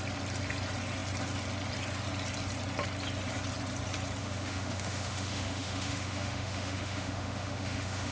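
Ground chicken frying in a non-stick pan, a steady wet sizzle, while a wooden spoon stirs it with a few light knocks.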